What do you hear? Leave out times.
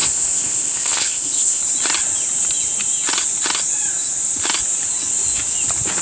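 Steady high-pitched drone of insects.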